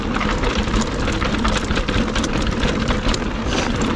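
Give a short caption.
Mountain bike ridden fast over a loose, rocky dirt trail: wind rushing over the camera microphone, tyres crunching on gravel, and the bike rattling with many small clicks and knocks over the rocks.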